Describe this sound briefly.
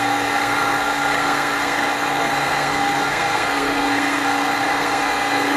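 Milling machine spindle running as an end mill takes a shallow climb-milling cut around a folding-knife liner's pivot relief. A steady whine and hum.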